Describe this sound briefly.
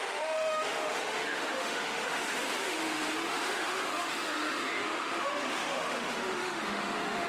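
A pack of dirt-track stock cars racing, their engines running at speed with pitch that rises and falls as they go around the oval.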